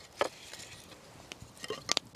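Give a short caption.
Campfire crackling with irregular sharp pops, mixed with the rustle and knock of branches being laid onto the fire.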